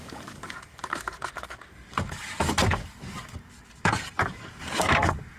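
Wooden boards being loaded into the back of a car: a run of light knocks and clatters, then two louder, longer sliding noises about four and five seconds in.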